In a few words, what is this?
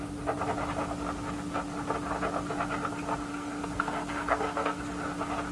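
shaving brush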